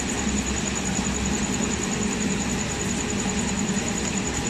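A steady machine hum with a thin, constant high whine over it.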